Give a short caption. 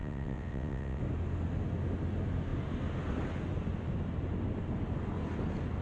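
Wind rushing over the microphone of a moving motorbike, with the bike's engine humming low and steady underneath and a thin steady whine that comes and goes.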